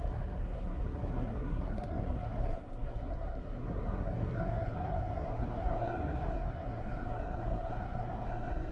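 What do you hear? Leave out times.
Diesel drivetrain of a 2013 New Flyer D60LFR articulated bus heard from inside the cabin.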